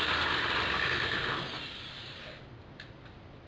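Power drill boring into the Karmann Ghia's steel body panel to enlarge the hole for the convertible top's rear tensioning cable. The motor spins up with a short rising whine, runs for about two and a half seconds and winds down, and a couple of light clicks follow.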